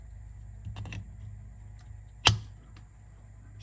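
Small parts of a cassette deck's tape transport being handled and fitted by hand: faint rustling and a couple of light clicks about a second in, then one sharp click about two and a half seconds in.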